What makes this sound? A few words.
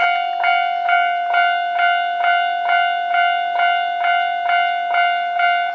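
level crossing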